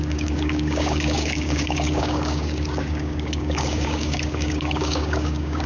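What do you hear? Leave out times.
Water trickling and lapping around an inflatable kayak as it is paddled across a lake, with scattered light splashes and a few sharper knocks.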